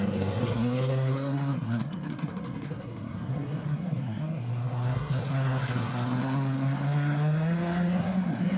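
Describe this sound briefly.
Engines of several near-stock autocross race cars revving hard, their pitch rising and falling again and again as the cars accelerate, shift and back off.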